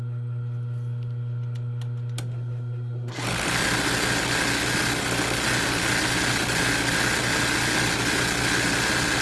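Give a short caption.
ROYAL industrial sewing machine stitching fast during free-motion embroidery on hooped cotton.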